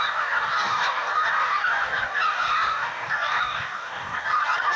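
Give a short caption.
A large flock of geese on the water calling together: many overlapping honks in a continuous chorus.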